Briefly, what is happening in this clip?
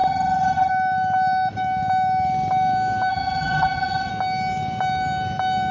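A railway level-crossing warning bell rings steadily with a regular pulsing beat while a diesel-hauled passenger train rumbles past over the rails.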